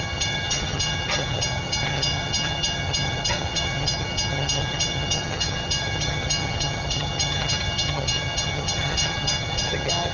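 Loaded freight tank cars rolling past with a low rumble, while a railroad crossing bell rings steadily at about three strokes a second.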